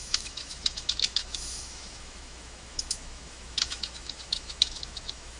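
Computer keyboard keystrokes, faint and clicky, in two quick runs of typing with a pair of clicks between them about two and a half seconds in.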